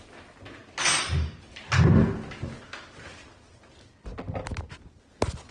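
Knocks and thuds on a hollow-core interior door: two loud thuds about a second apart, then a few lighter clicks and a sharp knock near the end.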